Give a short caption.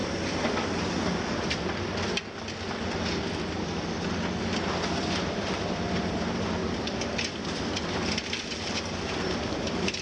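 Heavy diesel demolition excavators running steadily under load, with continuous crackling and crunching of concrete and masonry breaking off and falling as rubble.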